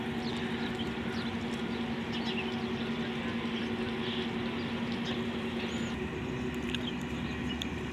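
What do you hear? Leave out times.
A steady mechanical hum from a running motor, with birds chirping now and then.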